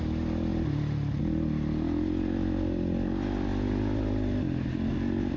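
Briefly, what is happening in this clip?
Can-Am DS 450 quad's single-cylinder four-stroke engine running steadily while riding, its note rising and falling with throttle changes.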